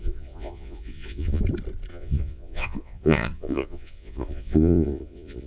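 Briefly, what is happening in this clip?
Water rushing and gurgling, heard underwater, in uneven surges.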